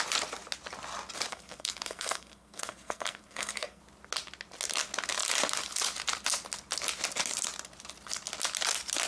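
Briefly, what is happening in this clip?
Plastic snack wrappers crinkling as hands handle and rummage through a pile of small candy packets. It comes in irregular bursts.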